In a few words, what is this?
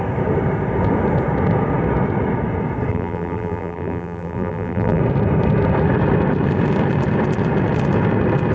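volcano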